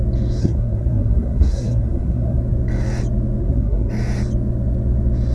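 Barn owls in the nest box giving short raspy hisses, five in a row about a second apart, over a steady low hum.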